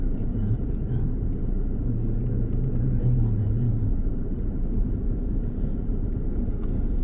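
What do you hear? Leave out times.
Car interior noise while driving on a rough dirt road: a steady low rumble of engine and tyres.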